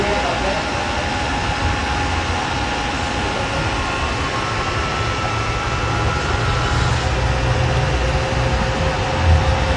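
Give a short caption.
A 2016 Toyota Aqua hybrid running with the hood open: a steady low hum with faint steady whining tones above it, while both its engine and hybrid-system water pumps circulate freshly changed coolant.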